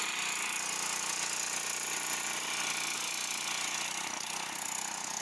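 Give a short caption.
Pull-started gas engine of a Craftsman pressure washer running steadily under load, with the hiss of the high-pressure water jet spraying.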